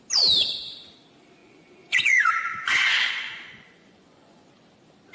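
Parrot calling: a loud whistle falling in pitch, then a falling call followed at once by a harsh squawk about one and a half seconds in, and a short rising call near the end.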